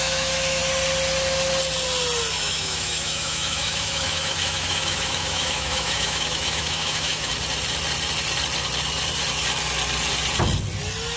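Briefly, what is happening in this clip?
Corded angle grinder with a cut-off disc cutting through a steel U-bolt on a truck frame.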